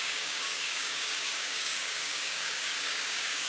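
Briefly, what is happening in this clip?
Shower running: water spraying onto a tiled stall as a steady, unbroken hiss.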